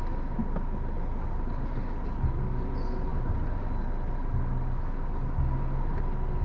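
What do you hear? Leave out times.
Car engine idling, heard from inside the stationary car's cabin as a steady low hum with a faint steady high tone.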